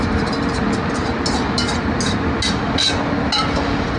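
Spatula and whisk clinking against a metal mixing bowl as whisked eggs are scraped out into the omelet pan. A quick run of light metallic clinks, the loudest three in the second half, over a steady background hum.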